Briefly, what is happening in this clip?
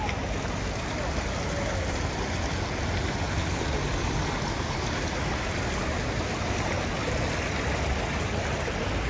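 Small fountain jets splashing into a shallow stone-edged pool: a steady rush of running water.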